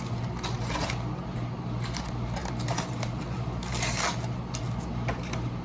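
Aluminum foil crinkling and crackling as a foil-wrapped sandwich is folded and handled, with a louder crackle about four seconds in, over a steady low hum.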